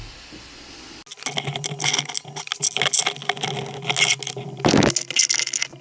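Handling noise from a lock cylinder and a small vise: after a short quiet stretch, scattered metal clicks and scrapes as the cylinder is taken out of the vise, with one sharp knock a little past halfway.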